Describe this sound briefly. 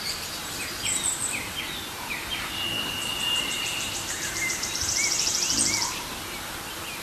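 Recorded forest soundscape from a relaxation app: birds chirping and whistling.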